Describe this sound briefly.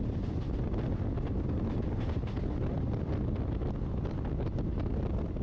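Wind buffeting the microphone held out of a fast-moving passenger train coach, over the steady rumble of its wheels on the track.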